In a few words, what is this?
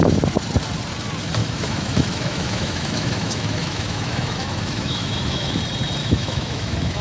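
voices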